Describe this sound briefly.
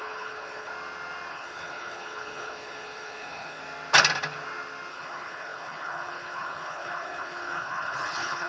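TCM 706 compact loader's engine running as the machine drives, with steady whining tones that shift in pitch now and then.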